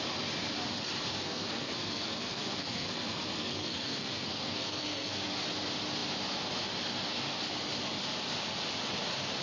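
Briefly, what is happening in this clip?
Steady noise of a denim laser engraving machine at work, its fume extraction drawing off the smoke as the beam burns a camo pattern into denim.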